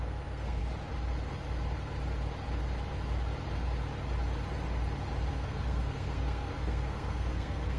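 Semi-truck's diesel engine idling, heard from inside the cab: a steady low hum with an even, rhythmic throb.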